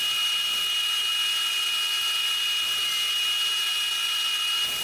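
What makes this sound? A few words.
lathe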